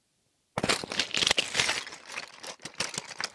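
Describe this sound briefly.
Loose plastic LEGO pieces clattering and rattling against each other in three stretches, each starting and stopping abruptly.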